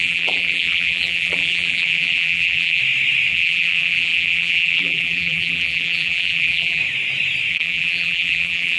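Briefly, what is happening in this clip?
A dense, steady chorus of peeping from thousands of young broiler chicks crowded on a shed floor, high-pitched and unbroken, with a low hum underneath.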